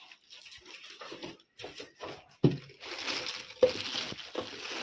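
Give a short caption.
Clear plastic wrapping crinkling and rustling as it is handled and pulled off a new heat-pillar room heater.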